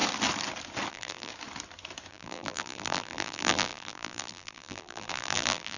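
Wrapping paper and tissue paper crinkling and rustling in repeated bursts as a present is torn open and unwrapped by hand.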